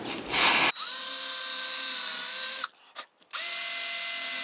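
Cordless drill running twice as it bores through a plastic strip on a wooden piece: a steady motor whine for about two seconds, a short stop, then a second, shorter run. A brief rustle comes just before the first run.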